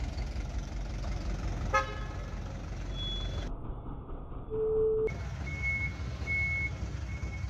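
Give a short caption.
Street traffic.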